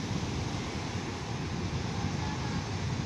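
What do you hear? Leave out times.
Sea waves breaking and washing up a sandy beach, a steady rush of surf, with wind on the microphone.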